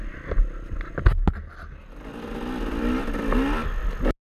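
Scrapes and sharp knocks as an enduro motorcycle is handled on a dirt slope, then the bike's engine revving up, rising in pitch and getting louder from about two seconds in. The sound cuts off abruptly near the end.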